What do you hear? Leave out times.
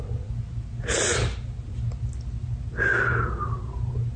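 A man breathing heavily through a superhot chili burn.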